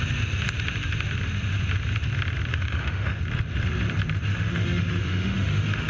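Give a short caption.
Race truck engine heard from an onboard camera, running hard at racing speed, its pitch rising and falling repeatedly as it accelerates and backs off around the oval, over a steady rush of wind and road noise.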